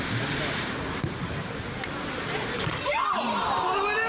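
A football kicked hard about a second in, a sharp single thud, followed by two lighter knocks, then shouting voices near the end as the ball comes into the penalty area.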